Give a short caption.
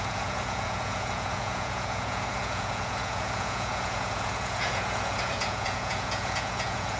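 Diesel engines of several Caterpillar 583 sideboom crawlers running under load as they lift an overturned locomotive.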